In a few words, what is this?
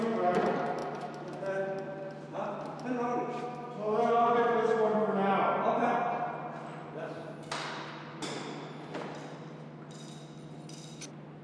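socket wrench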